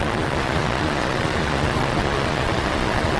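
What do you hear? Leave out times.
Steady rushing of water running over rocks in a shallow stream.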